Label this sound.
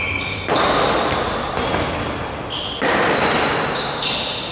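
badminton racket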